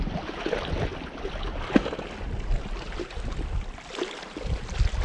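Wind buffeting the microphone as an uneven low rumble, with scattered light clicks and knocks, one sharper click about one and a half seconds in.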